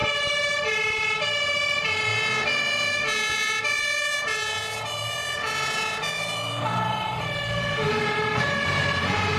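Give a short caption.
Mercedes fire engine's diesel engine running as it pulls out.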